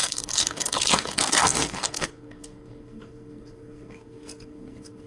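Foil hockey card pack torn open and crinkled for about two seconds, followed by a few faint ticks as the cards are handled.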